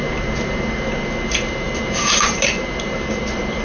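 A crisp raw apple crunching under a bite: a short burst of three or four sharp crackles a little over two seconds in.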